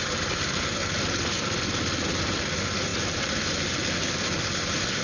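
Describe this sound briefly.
Coleman mini bike's small single-cylinder four-stroke engine running at a steady throttle while the bike is ridden, heard from on the bike.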